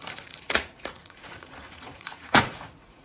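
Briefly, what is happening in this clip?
Packaging crinkling and tearing as a parcel is unwrapped by hand, with irregular crackles and a few sharp snaps.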